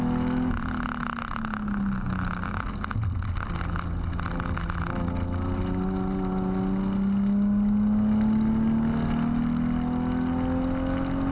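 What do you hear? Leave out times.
BMW E36 328i's 2.8-litre straight-six engine heard from inside the cabin under hard track driving.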